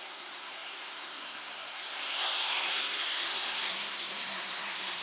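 F550 hexacopter's six electric motors and propellers running, then spooling up about two seconds in as it lifts off, the whine wavering up and down in pitch with the throttle.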